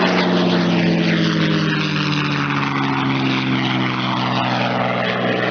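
North American P-51D Mustang's Packard Merlin V-12 engine and propeller droning steadily in flight, the pitch sinking slowly.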